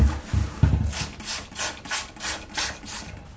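Hand-pumped trigger spray bottle squirting liquid onto a paper towel: a quick run of short hissing sprays, about two a second, that stops a little after two and a half seconds in.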